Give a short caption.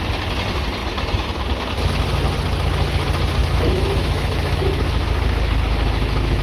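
Diesel engine of an Escorts mobile crane running with a steady low rumble while it hoists a load.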